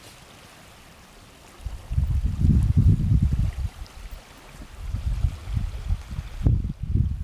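Wind buffeting the microphone in gusts, a low uneven rumble that surges twice, with a brief knock near the end.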